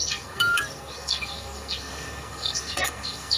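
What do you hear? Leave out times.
Small birds chirping: short, high calls scattered throughout.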